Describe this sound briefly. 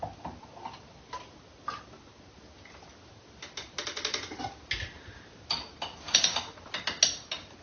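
Scattered light clicks and taps from a sampling tube and hydrometer test jar being handled while a sample of mead must is drawn from a carboy.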